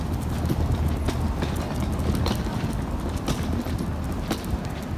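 Footsteps on a concrete sidewalk, a sharp click roughly every half second, over a steady low city rumble.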